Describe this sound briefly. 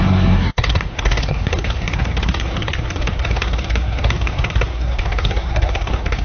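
Tractor engine sound.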